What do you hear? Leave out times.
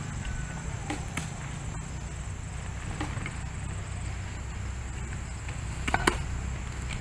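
Sugarcane stalks being chopped by hand with a blade into short planting pieces (patdan).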